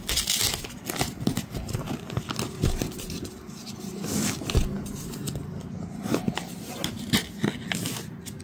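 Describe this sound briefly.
Protective wrap being peeled off a new Samsung Galaxy Tab S10 Ultra tablet.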